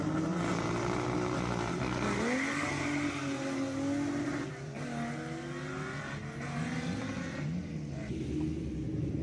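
Race car engines at a drag strip revving and accelerating hard, the pitch climbing and dropping again and again as they pull through the gears. Near the end a car drives past close by, its engine note rising.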